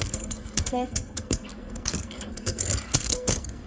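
Clay poker chips clicking irregularly as players handle and riffle their stacks at the table, a rapid scatter of small sharp clicks.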